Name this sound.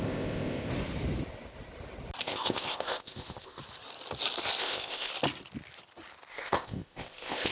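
packaging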